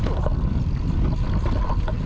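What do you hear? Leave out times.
Wind buffeting the camera microphone as a mountain bike rolls down a rocky trail, with tyre noise and frequent clicks and rattles from the bike over the rock.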